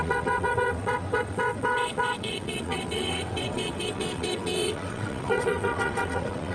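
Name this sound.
motorcycle horn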